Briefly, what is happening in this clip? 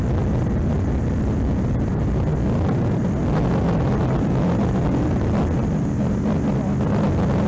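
Engine running steadily at high revs, loud and unbroken, with a rushing hiss over it.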